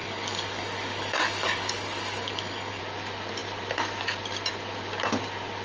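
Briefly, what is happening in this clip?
Metal spoon clinking and scraping against stoneware bowls while scooping cooked rice, in a dozen or so irregular sharp clinks.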